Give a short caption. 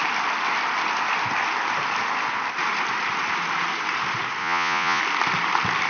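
Audience applauding.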